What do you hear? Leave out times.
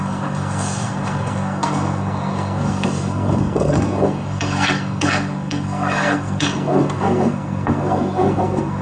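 Wooden spoon scraping and rubbing against the bottom and sides of a cooking pot as yogurt is stirred while it heats toward a boil.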